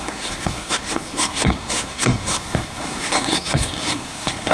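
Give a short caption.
Nike TN trainers shuffling and tapping on stone terrace tiles.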